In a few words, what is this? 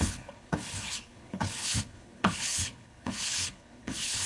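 brush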